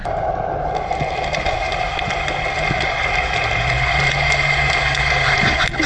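Muffled underwater noise as heard by a camera beneath the sea: a steady low rumble and hiss, with a steady low hum joining about four seconds in and a couple of sharp clicks near the end.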